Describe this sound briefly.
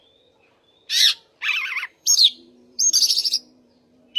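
Oriental magpie-robin (Copsychus saularis) singing.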